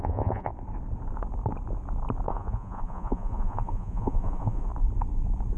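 Water heard through a camera held under the surface: a muffled low rumble with scattered sharp clicks and pops.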